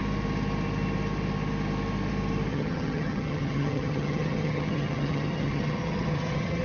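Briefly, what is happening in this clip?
Vehicle engine running steadily at low speed, with a faint whine that slowly sags and rises in pitch.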